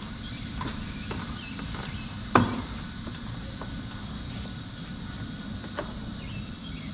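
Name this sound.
car spoiler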